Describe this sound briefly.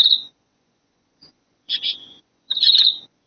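Katydid calling.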